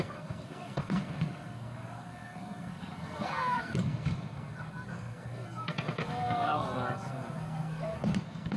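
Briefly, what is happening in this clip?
Aerial fireworks bursting.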